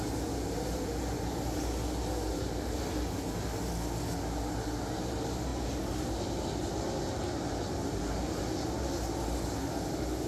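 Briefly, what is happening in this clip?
A field of dirt late model race cars' V8 engines running at race speed around the dirt oval, loud and continuous, with no let-up as the pack laps.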